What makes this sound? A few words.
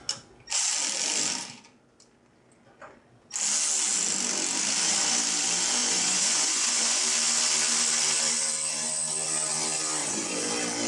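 power tool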